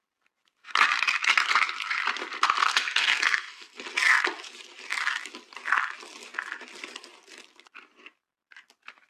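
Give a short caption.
Dry soap chips and thin soap slivers crushed and crumbled by hand: a dense crunching made of many small crackles. It comes in three long runs.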